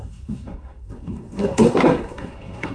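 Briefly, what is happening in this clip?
Large plastic water jug being picked up and its screw cap twisted off.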